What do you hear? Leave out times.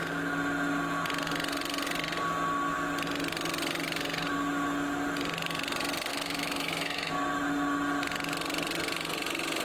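Wood lathe running with a steady hum while a hand-held turning tool cuts into the spinning wood of a pendant blank, taking off the last of its centre index hole. The cutting hiss comes and goes in short repeated passes.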